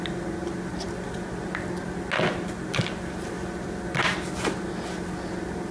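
A few short, light taps and clicks of small hands on a plastic high-chair tray as a baby picks up pieces of food, two of them louder, about two and four seconds in, over a faint steady hum.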